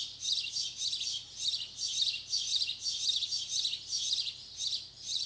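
Small birds chirping steadily: a rapid run of high chirps, about four or five a second, without a break.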